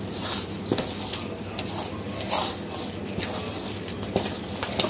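Wooden spatula stirring flour into wet yeast dough in a stainless steel bowl: irregular scraping, squelching strokes with a few light knocks against the bowl.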